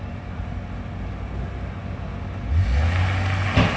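Box truck engine running, then growing louder and revving about three seconds in as the U-Haul truck pulls away from the security barrier.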